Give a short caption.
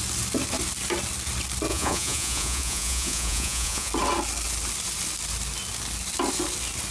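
Chicken wings sizzling on a gas grill, with scattered sharp clicks of metal tongs on the grate as the wings are picked up and set down one by one.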